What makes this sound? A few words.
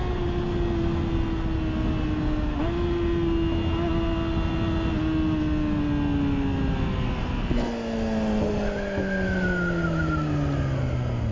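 motorcycle engine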